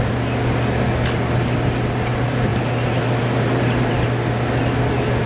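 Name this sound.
mechanical hum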